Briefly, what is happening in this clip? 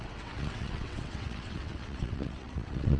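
Town street ambience.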